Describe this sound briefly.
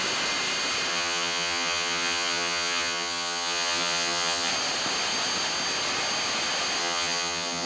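Westinghouse J34 turbojet running on a test stand.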